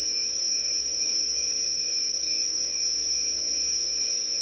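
Crickets trilling: one unbroken, steady, high-pitched trill.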